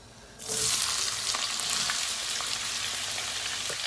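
Chopped onions hitting hot oil in a frying pan, starting a loud sizzle about half a second in, with scattered small crackles as they spread in the oil.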